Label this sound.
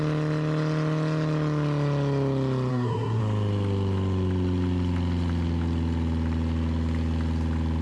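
fire pump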